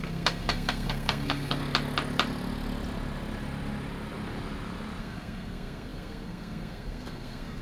Zhengyi Rd., Guanxi Township - Cut pineapple
At the corner of the road, Traffic sound, Fruit shop, Cut pineapple
Guanxi Township, Hsinchu County, Taiwan, 25 July 2017, ~07:00